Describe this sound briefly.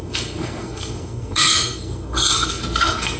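Metal spoon and fork clinking and scraping against a plate, in several separate knocks and a few longer scrapes, over a steady low hum.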